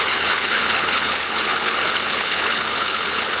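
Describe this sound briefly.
Kaishan KL511 top-hammer drilling rig drilling into rock: its Montabert HC170 hydraulic rock drill hammering steadily with the rig's engine running underneath.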